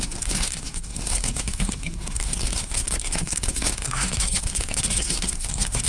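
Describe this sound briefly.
Continuous clattering and rattling with wind rumble, as from a vehicle-mounted camera and its mount jolting along a rough dirt track.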